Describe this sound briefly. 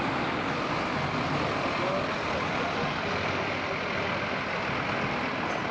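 Scania fire trucks' diesel engines running as the trucks drive past one after another, a steady, continuous engine and road noise.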